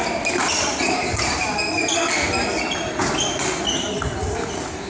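Badminton play in an echoing sports hall: scattered rackets striking shuttlecocks and sneakers squeaking on the court floor, over background chatter.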